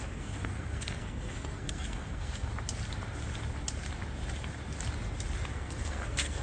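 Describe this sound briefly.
Footsteps walking across a tiled pool deck, heard as scattered light clicks over a steady low rumble.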